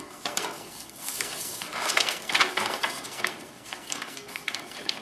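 Manila folders and sheets of paper rustling as they are handled and opened, a run of papery swishes loudest around the middle.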